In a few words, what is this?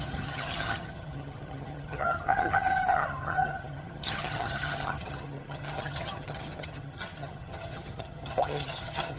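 rooster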